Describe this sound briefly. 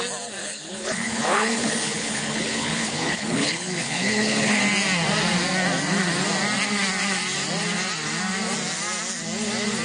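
Several 85cc two-stroke youth motocross bikes racing, their engines revving up and down as the riders work the throttle through jumps and turns, one engine note laid over another.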